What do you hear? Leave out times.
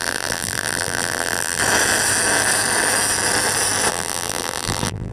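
MIG welder laying a continuous weld bead on steel box section.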